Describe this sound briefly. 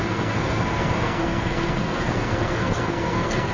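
1951 Chevrolet 3100 pickup's Thriftmaster straight-six engine running steadily on the road, heard from inside the cab together with road noise, its note rising and falling a little with speed.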